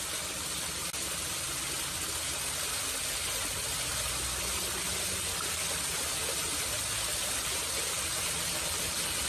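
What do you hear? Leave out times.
Small rock waterfall in a garden water feature.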